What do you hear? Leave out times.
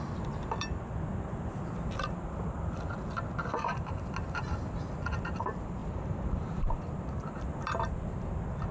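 A filleting knife clicking and tapping against the cutting surface while the pin bones are cut out of a flathead fillet: about half a dozen short, sharp clicks spread out over a steady background hiss.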